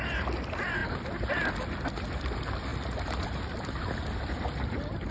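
Water sloshing among a crowd of swans and ducks swimming close by, with a few short bird calls about a second and one and a half seconds in.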